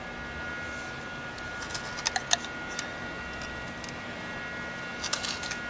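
Sharp clicks and light knocks from handling PVC pipe fittings and a can of PVC primer or cement: three in quick succession about two seconds in, and a few more shortly before the end. A steady hum runs underneath.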